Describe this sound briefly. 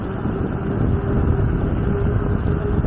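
Wind buffeting the microphone of a handlebar-mounted camera on a bicycle riding uphill: a loud, steady low rumble.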